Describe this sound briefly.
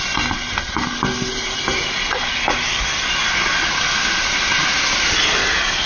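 Meat sizzling in a steel frying pan.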